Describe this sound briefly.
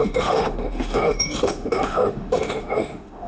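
Close-up crunchy chewing of a fried noodle snack.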